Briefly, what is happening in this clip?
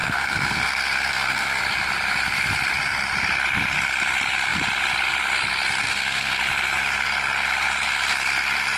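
New Holland 7840 tractor's diesel engine running steadily under load as it drags an 18-disc implement through dry ground.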